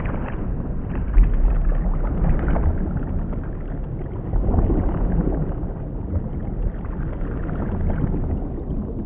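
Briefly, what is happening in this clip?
Underwater ambience: a low, muffled rumble of water with slow swells.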